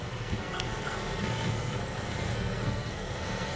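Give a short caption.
LS compact tractor's diesel engine running steadily while it back-blades snow, its front loader bucket dragging over packed snow and ice.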